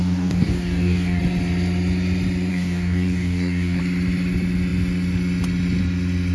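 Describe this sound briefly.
A steady, low mechanical hum holding one pitch throughout, with a few faint ticks over it.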